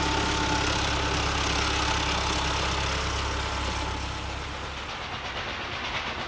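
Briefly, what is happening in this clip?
Steam-hauled train running.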